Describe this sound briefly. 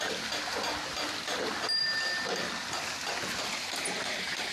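Bullock-driven Persian wheel (rahat) turning: a steady run of clacking from its gearing and bucket chain, with short high squeaks now and then, over a continuous hiss of water spilling from the buckets.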